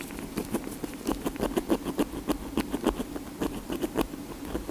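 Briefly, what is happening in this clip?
Bamboo ear pick scratching quickly against a wired earbud.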